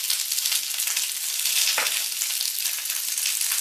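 Green beans sizzling steadily in hot oil in a skillet over a gas flame, with one short click about halfway through.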